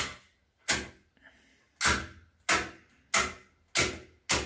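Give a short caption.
New EGO rotary hotplate switches on an electric hob clicking through their positions as the knobs are turned step by step.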